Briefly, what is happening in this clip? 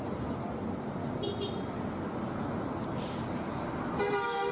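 Road traffic and passing coach buses, a steady rumble of engines and tyres.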